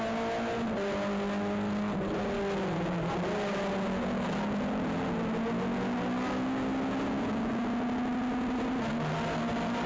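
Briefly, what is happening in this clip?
Rally car engines at full throttle, their pitch climbing and dropping over and over as the cars accelerate, change gear and brake.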